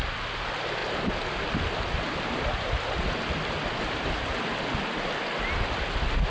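Steady rushing noise of wind over the microphone, with uneven low rumbling buffets.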